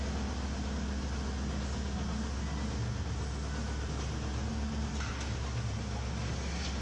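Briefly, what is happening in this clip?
Steady low mechanical rumble of milking parlour machinery running: the vacuum system driving the milking units.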